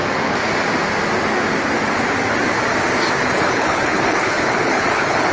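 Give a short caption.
Steady, even rush of fast-flowing water from a stream running below the road.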